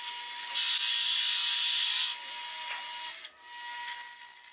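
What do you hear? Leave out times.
Metal lathe turning a small metal part.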